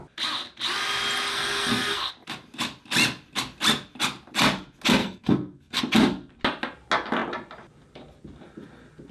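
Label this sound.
drill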